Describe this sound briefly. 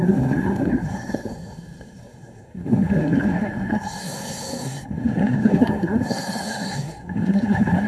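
Scuba diver breathing through a regulator underwater.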